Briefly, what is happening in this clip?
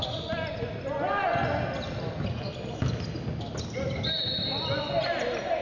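Basketball game in a large echoing gym: a ball bouncing on the hardwood floor, shoes squeaking and players' voices calling out.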